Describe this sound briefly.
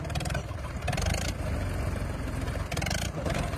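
Two old tractor diesel engines, a Mahindra and a Ford, running hard under full load in a tug-of-war, rear tyres spinning and digging into sand.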